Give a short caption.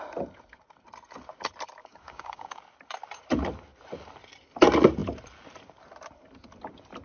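Light metal clinks and handling rattles from a hanging fish scale being readied.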